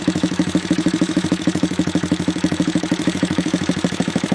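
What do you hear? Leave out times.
Honda motorcycle engine idling through an Over Racing GP Performance aftermarket silencer, with short throttle blips.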